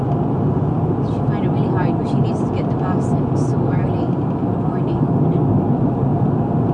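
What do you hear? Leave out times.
Steady road and engine noise heard inside the cabin of a moving car.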